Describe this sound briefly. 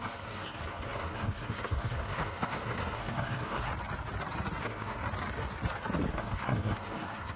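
Horse-drawn field gun team passing over gravel: hooves and wooden spoked wheels crunching on the stones, a dense steady crackling.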